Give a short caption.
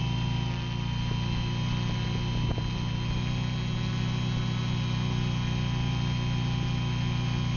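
Multirotor quadcopter's electric motors and propellers running in flight, a loud, steady hum with a whine above it, close to the on-board camera.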